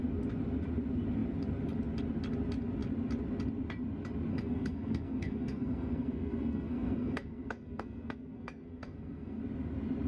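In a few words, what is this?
hammer and anvil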